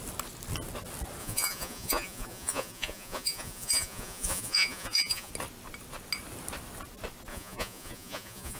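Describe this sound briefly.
Close-up eating sounds: chewing, with a metal spoon clinking and scraping against a small glass bowl.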